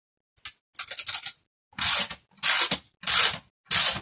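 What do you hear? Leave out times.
Disc brake caliper bolts on a mountain bike being tightened with a tool while the brake lever is held, to centre the caliper so the pads don't rub the rotor. A few faint clicks.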